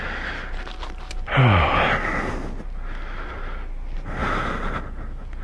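A person breathing heavily close to the microphone, a run of noisy breaths one after another. The loudest, about one and a half seconds in, is let out with voice, its pitch dropping.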